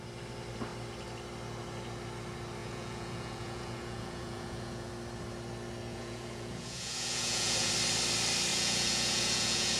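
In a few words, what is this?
steam locomotive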